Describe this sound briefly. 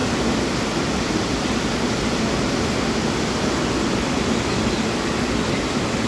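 Steady, even rushing noise with no distinct events, the constant background of a tropical butterfly house.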